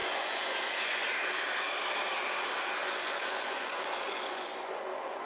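Motorized Tomytec Railway Collection N-gauge model of a Hankai Tramway Mo161-type tram running along the layout track: a steady whirring hiss of its small motor and wheels on the rails. The sound dies away about three-quarters of the way through, then comes a faint click.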